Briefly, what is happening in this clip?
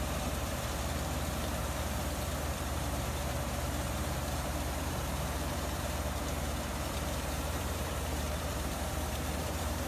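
Belarus 510 tractor's four-cylinder diesel engine running steadily under load, driving a wheat straw chopper through the PTO. The engine's low drone sits under a wide, even hiss from the working machinery.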